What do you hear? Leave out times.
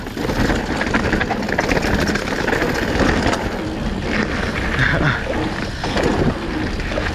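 Wind rushing over the camera microphone and tyres rolling over a dirt trail as a mountain bike descends, with a few louder knocks from the bike over bumps.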